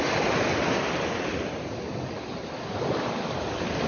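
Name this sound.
sea waves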